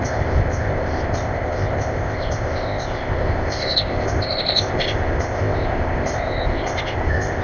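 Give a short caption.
Songbirds calling around a backyard bird feeder.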